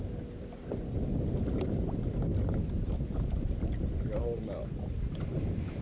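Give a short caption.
Wind buffeting the camera's microphone in a low, uneven rumble that rises and falls in gusts.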